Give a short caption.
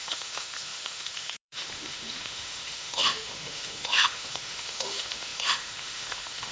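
Food frying in hot oil in a wok.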